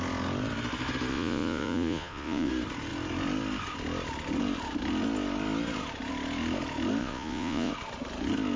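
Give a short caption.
Enduro motorcycle engine revving up and down over and over, the throttle worked in short bursts as it crawls through a technical rocky section.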